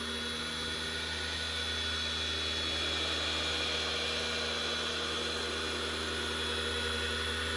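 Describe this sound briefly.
Corded electric dual-action car polisher running steadily, its foam pad working a cutting compound into car paint; the hum holds an even pitch with small shifts in level as the pad moves over the panel.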